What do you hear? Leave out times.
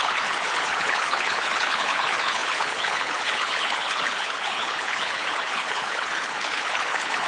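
Steady rushing of a flowing stream.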